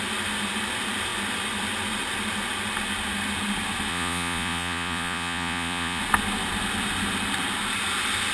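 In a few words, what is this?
glider airflow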